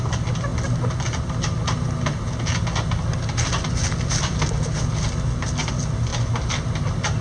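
Bantam chickens pecking and scratching through dry leaf litter: irregular rustles and light ticks, busiest from about three and a half seconds in.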